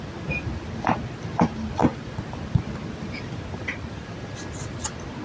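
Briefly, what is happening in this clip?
Cardboard jigsaw puzzle pieces being handled and pressed into place on a board.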